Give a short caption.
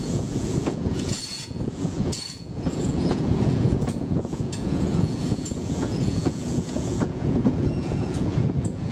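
Mark 3 coaches of an InterCity 125 (HST) train on the move, heard from an open coach window.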